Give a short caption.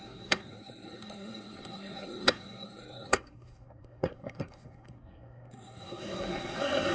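Scattered clicks and taps of screws and a mounting bracket being handled against a wooden post.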